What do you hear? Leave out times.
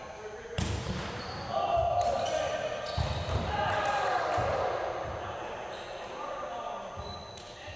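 Volleyball rally in a large gym: repeated sharp hits of the ball off players' hands and arms, ringing in the hall, with players' indistinct calls and chatter.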